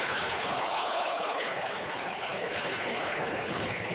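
A wrestler's body slamming onto the ring mat right at the start, followed by a steady din of crowd voices.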